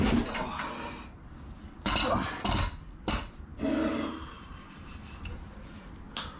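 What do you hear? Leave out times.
Metal bike-rack parts knocking and clanking as they are handled and fitted together.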